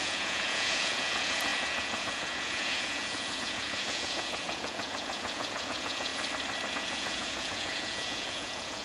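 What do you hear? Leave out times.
Fuji-Bell 204B-2 helicopter's Lycoming T53 turboshaft running after engine start, a steady high whine, with its two-bladed main rotor turning at low speed.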